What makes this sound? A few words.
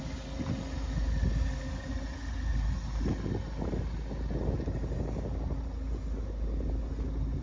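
car door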